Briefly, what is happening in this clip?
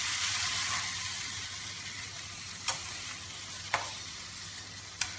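Water poured into a hot kadai of spiced chickpeas and ghee hisses loudly.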